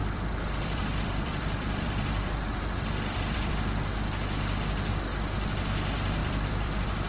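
City bus engine idling steadily with a low hum, heard from inside the passenger cabin while the bus stands in traffic.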